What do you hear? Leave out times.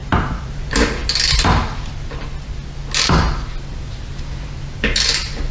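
3/8-inch drive socket ratchet clicking in short, irregular runs as the engine's oil drain plug is tightened back in.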